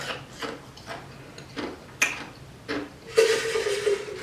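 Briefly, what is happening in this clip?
Ice cubes being chewed and crunched, in irregular sharp crunches.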